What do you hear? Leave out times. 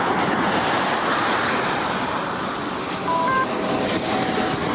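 Steady noise of highway traffic going by a roadside traffic stop.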